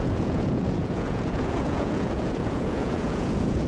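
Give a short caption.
Steady wind rushing over the microphone of a camera carried by a skier moving fast down a groomed run, mixed with the hiss of skis on the snow.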